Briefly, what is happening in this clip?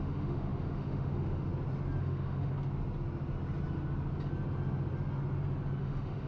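Deutz-Fahr 6185 TTV tractor's six-cylinder diesel engine running steadily, heard from inside the cab as a constant low drone.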